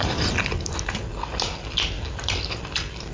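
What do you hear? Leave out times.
Close-miked chewing of curry-soaked roti and mutton, with irregular wet smacks and mouth clicks.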